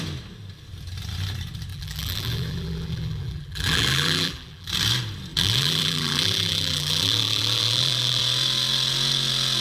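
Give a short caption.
Rock bouncer buggy's engine revving hard in repeated bursts, pitch swinging up and down as it churns through deep mud.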